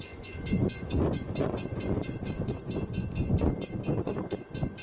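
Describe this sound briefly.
A railroad bell ringing rapidly and without pause, with a steam train working beneath it. The bell starts just after the opening and stops abruptly.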